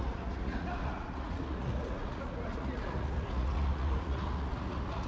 Horse-drawn carriages on Stephansplatz.